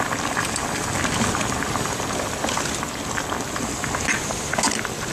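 Water with pasta boiling in a small camp cook pot, a faint steady bubbling full of tiny ticks. A sharp click about four seconds in, followed by a few lighter ticks.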